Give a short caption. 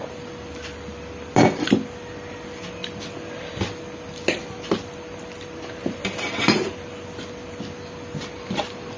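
Stainless steel plate and bowls clinking and knocking as food is eaten by hand and a steel bowl of curry is tipped out onto the plate: scattered clinks.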